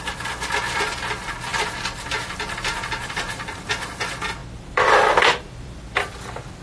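Folded paper slips rustling in a small box as a hand stirs through them to draw one. About four and a half seconds in there is a short, louder rustle, followed by a few light crinkles as a slip is handled.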